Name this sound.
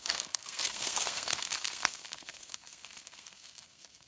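dry leaves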